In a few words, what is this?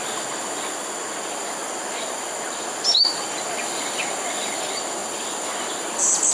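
bird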